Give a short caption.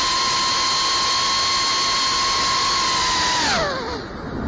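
FPV racing quadcopter's motors and propellers whining at a steady high pitch over a hiss, heard from on board.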